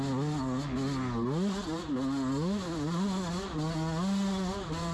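Dirt bike engine revving up and down with the throttle while riding, its pitch rising sharply about one and a half seconds in and again a little before three seconds.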